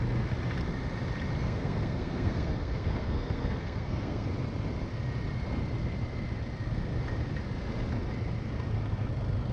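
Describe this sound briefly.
Motorcycle engine running as the bike rides along, heard with wind noise on the rider's helmet-mounted camera microphone.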